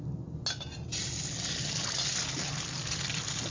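Eggs tipped from a bowl into very hot oil (about 500 °F) in a cast iron wok. There is a light clink, then from about a second in a steady sizzle of the eggs frying.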